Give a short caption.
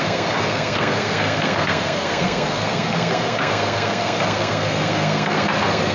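Compact wheel loader running under a steady engine hum, with repeated knocks and clatter as its bucket scrapes bedding and muck along the floor.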